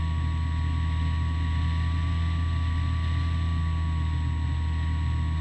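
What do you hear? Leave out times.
Skywalker 1900mm FPV plane's electric motor and propeller running steadily in flight, heard from the onboard camera: a constant whine that wavers slightly in pitch over a deep steady drone.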